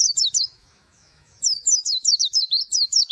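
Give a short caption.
Caged white-eye (pleci) singing in repeated bursts of fast, high twittering.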